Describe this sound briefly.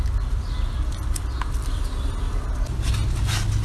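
Light, scattered clicks and crinkles of hands handling the lavash flatbread and herbs, over a steady low outdoor rumble.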